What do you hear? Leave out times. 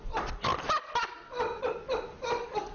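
A man laughing heartily in a run of short, repeated bursts.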